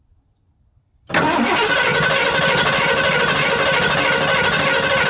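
Starter motor cranking the 1979 Ford E350's big-block 460 V8 for about four seconds without the engine firing. It kicks in suddenly about a second in and cuts off at the end.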